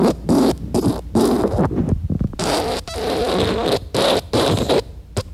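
Small plastic beads being handled and set down on paper: a run of irregular rustling and scraping bursts with short gaps between them.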